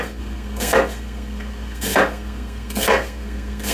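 Kitchen knife chopping an onion on a cutting board: five sharp knocks of the blade on the board, about one a second.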